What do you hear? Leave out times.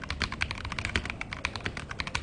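Fast typing on an Akko PC75B Plus mechanical keyboard with a polycarbonate case, played as a typing sound test: a steady stream of keystroke clacks.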